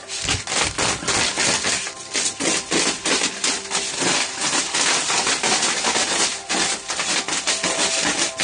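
Close-up rustling and crackling: many quick, irregular crinkling clicks from something being handled right at the microphone.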